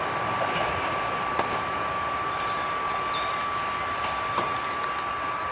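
Train pulling away into the distance: a steady faint rumble and hiss with a thin steady whine, and a few light clicks.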